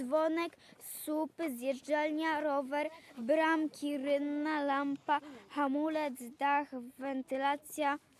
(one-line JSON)
{"title": "Wyspa Sobieszewska, Gdańsk, Poland - Wyspa Gra !", "date": "2015-10-02 10:11:00", "description": "Nagranie zrealizowane przez Kamilę Staśko-Mazur podczas warsztatów w Szkole nr.25. Projekt Ucho w Wodzie", "latitude": "54.34", "longitude": "18.91", "altitude": "2", "timezone": "Europe/Warsaw"}